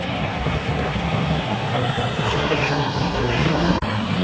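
Wind buffeting a handheld camera's microphone: a steady rushing rumble with no clear pitch, which dips briefly about four seconds in.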